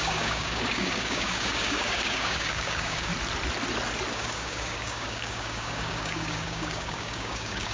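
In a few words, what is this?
sea water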